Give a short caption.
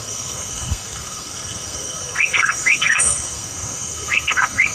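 Sooty-headed bulbul singing two short bubbling phrases of several quick notes each.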